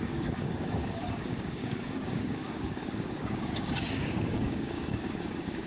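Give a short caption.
Wind rushing over the microphone and road noise from a bicycle riding along a paved road, with motorcycles passing a few times.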